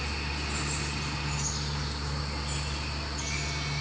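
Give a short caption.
Outdoor woodland ambience: birds and insects chirping in short, high, repeated calls, with a few thin held tones, over a steady low hum.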